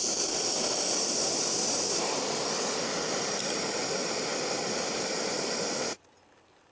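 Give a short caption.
Backpacking canister stove turned on.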